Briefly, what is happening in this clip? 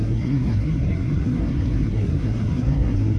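Cabin noise of a Boeing 737-800 on final approach: a steady, loud rumble of airflow and the CFM56-7B turbofan engines running, with a constant low hum.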